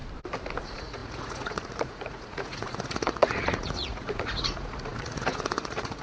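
Common starling bathing in a bird bath: repeated splashing and wing-fluttering in the shallow water, with a few short bird calls around the middle.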